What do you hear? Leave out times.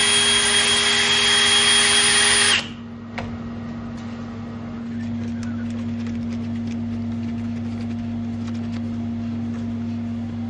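DeWalt cordless drill driving the shaft of a home-made lathe milling attachment, running at a steady speed.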